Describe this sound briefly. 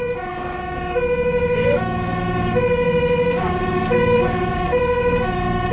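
Fire engine's two-tone siren heard from inside the cab, switching steadily back and forth between a high and a low note.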